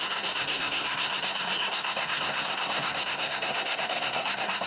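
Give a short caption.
Wooden block scrubbing a wet slurry of coarse #120 Kongo-to abrasive powder over the flat of a steel kitchen knife blade, in quick, even back-and-forth strokes with a gritty rasp. The blade's surface is being abraded to remove stain and bring back its whetstone-mark (kasumi) finish.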